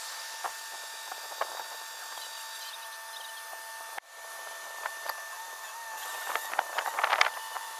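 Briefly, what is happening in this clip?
Steady mechanical whine from a tow truck's winch pulling a submerged pickup truck up out of the pond, with birds chirping over it.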